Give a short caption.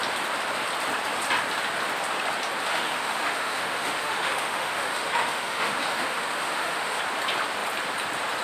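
Steady rain hissing.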